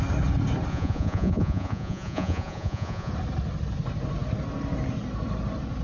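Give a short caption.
Sugarcane-laden light truck's diesel engine running as the truck pulls slowly along a muddy, rutted dirt track, with a few knocks and clunks from the body and load.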